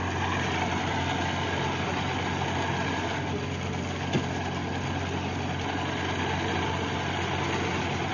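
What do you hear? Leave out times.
Boat engine idling steadily, a constant low hum under a wash of engine and sea noise.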